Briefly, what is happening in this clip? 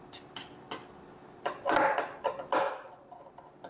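Small screwdriver working the casing screws of a 2.5-inch laptop hard disk: many small metallic clicks as the bit turns and slips in the screw heads.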